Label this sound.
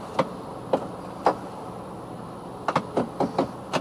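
car interior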